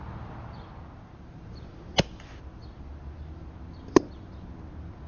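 Two sharp air-rifle shots from an EDgun Leshiy 2 firing 7.62 mm pellets, about two seconds apart, the second the louder.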